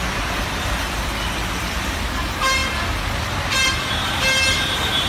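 Steady outdoor street noise with a low rumble, broken by a vehicle horn tooting three short times, about two and a half, three and a half and four and a half seconds in.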